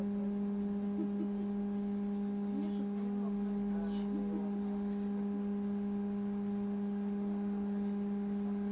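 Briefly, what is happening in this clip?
Trolleybus standing still, its electrical equipment giving a steady low hum with several higher overtones.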